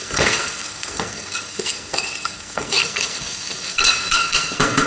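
Ginger, garlic, sliced chilli and broccoli stems sizzling as they are stir-fried in a hot oiled pan, with a utensil knocking and scraping against the pan. About four seconds in comes a quick run of sharp clinks, five in about a second.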